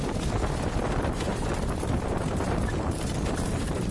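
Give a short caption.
Jeep driving off-road on a dirt track, its engine almost buried under heavy wind buffeting on the microphone.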